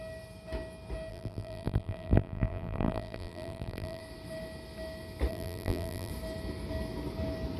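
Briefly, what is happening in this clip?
Gakunan Railway 7000-series electric car rolling slowly over the station points.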